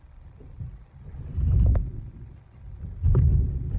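Two bouts of low knocking and rustling, about a second and a half apart, each ending in a sharp click: a guinea pig moving about inside its plastic hideout on shredded-paper bedding.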